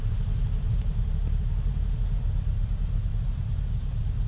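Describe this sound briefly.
Steady low rumble of the Lite Cat 2 catamaran ferry's engines running under way, heard throughout its vehicle deck.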